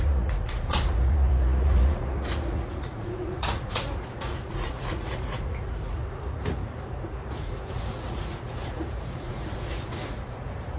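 Paper towel rustling and crinkling as gloved hands fold and handle it, in short irregular rustles, over a steady low hum.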